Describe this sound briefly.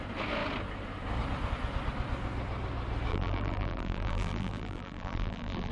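Ural six-wheel dump truck's engine running steadily while the tipper body is raised and the load of soil slides out.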